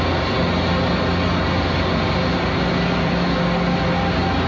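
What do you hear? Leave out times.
A steady, even rush of noise with a low droning hum beneath it, unchanging and without any distinct events.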